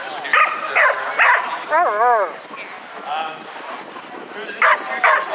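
A dog barking: three sharp barks about half a second in, then a wavering whine, then three more quick barks near the end.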